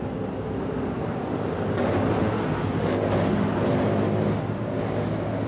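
Road traffic: a steady engine hum, with a louder vehicle starting up and accelerating past about one and a half to two and a half seconds in.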